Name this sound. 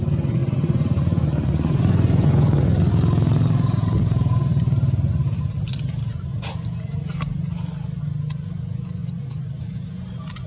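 engine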